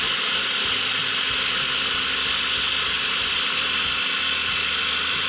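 Electric mini food chopper running steadily at full speed, its blade grinding walnuts and garlic into a paste for pkhali.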